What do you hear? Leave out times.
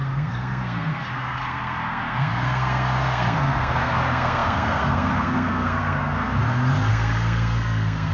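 1987 Buick Grand National's turbocharged 3.8-litre V6 running through a new 3-inch Pypes exhaust with Dynomax Super Turbo mufflers as the car drives past, with a low exhaust rumble.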